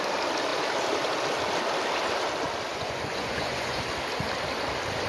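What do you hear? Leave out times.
Steady rush of a shallow stream flowing over stones.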